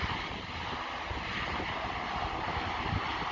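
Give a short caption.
ATR 72 twin-turboprop engines and propellers running steadily as the aircraft taxies, heard from a distance over a low rumble.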